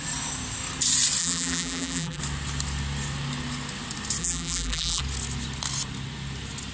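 Folded paper slips rustling and crinkling as hands rummage in a ceramic bowl and unfold one, in two bursts, the first about half a second in being the loudest, over a low steady hum.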